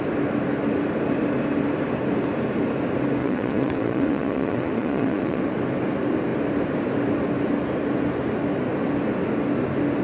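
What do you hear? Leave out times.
Alstom R160A New York City subway car running between stations, heard from inside the car: steady loud rumble and rail noise with a steady low hum.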